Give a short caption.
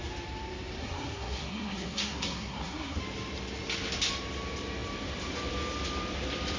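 Hankyu Takarazuka Line electric train heard from inside the car while running: a low rumble of wheels on track under the whine of its traction motors, which rises slowly in pitch as the train picks up speed. A few short clicks stand out over it.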